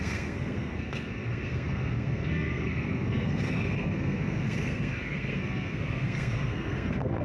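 Steady low road and engine rumble inside a moving car's cabin. Near the end it turns louder and choppy as wind buffets the microphone.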